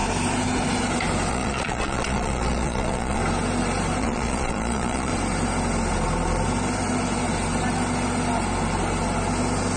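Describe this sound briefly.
JCB 3DX backhoe loader's diesel engine running steadily as its backhoe digs earth.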